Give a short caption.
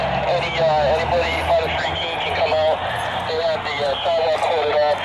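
Talking that the recogniser caught no words from, heard thin, with little low end, as if through a small speaker or radio or at some distance.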